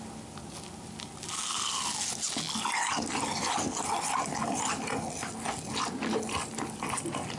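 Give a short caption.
Close-miked chewing of rasgulla, soft syrup-soaked cheese balls.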